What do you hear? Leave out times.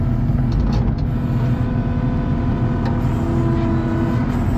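Skid steer engine running steadily under work, with whining tones that shift in pitch now and then.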